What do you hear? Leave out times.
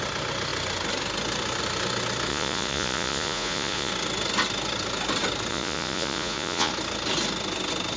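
Massey Ferguson 3085 D diesel tractor engine running steadily at close range.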